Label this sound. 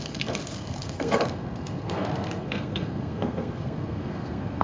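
frying pan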